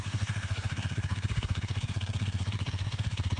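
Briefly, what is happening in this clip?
Honda Rebel 250's single-cylinder engine idling steadily with a fast, even pulse through an aftermarket OverRacing SS megaphone muffler.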